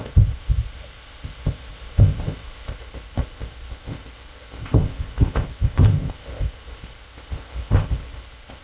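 Soft, irregular low thumps and short rustles of a person crawling under a kotatsu quilt. The loudest bump comes about six seconds in.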